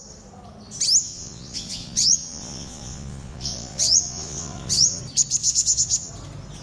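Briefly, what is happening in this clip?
Purple sunbird calling.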